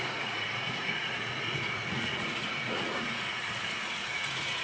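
Hornby Triang OO gauge model freight train running on the layout track: a steady mechanical whirr of the small electric loco and its wagons' wheels, growing louder near the end as the train passes close.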